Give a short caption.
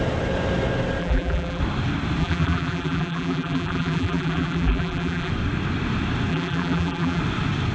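Massey Ferguson 9380 Delta combine harvester running steadily while harvesting, with a steady whine over the engine.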